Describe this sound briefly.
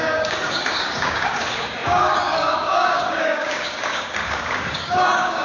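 Basketball bouncing on a hardwood gym floor during play, with repeated sharp thuds, under shouting voices of players and spectators echoing through the gym.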